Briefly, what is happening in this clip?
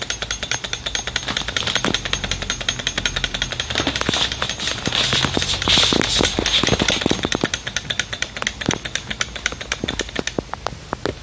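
Small Stirling-engine model tank running, with a rapid, dense clicking and rattling from its crank linkage and tracks.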